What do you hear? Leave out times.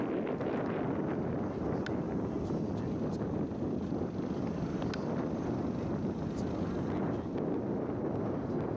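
Wind buffeting the microphone.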